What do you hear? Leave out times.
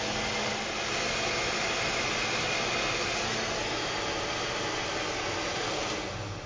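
A handheld pistol-grip blower gun blows a steady rush of air.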